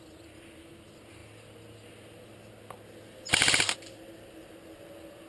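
Airsoft rifle firing a short full-auto burst of about half a second, rapid clattering shots, about three and a half seconds in.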